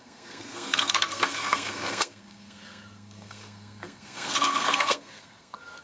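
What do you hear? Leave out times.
Wood being scraped and rubbed in several rough bursts.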